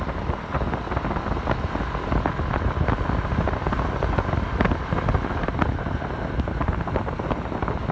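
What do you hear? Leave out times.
Steady wind rumble on the microphone of a moving motorbike, mixed with its engine and road noise.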